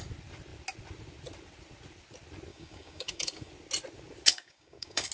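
Pliers and locking pliers clicking and clinking against a snail horn's steel mounting bracket as it is bent and handled: a scatter of sharp metallic ticks, the loudest few near the end.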